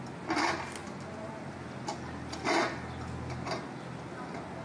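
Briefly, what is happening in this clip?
A dog nosing and pawing a tennis ball around in a metal water bowl.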